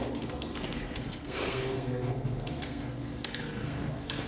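Small, irregular clicks and light scrapes of a thin metal pick working eggshell fragments off the membrane of a raw egg.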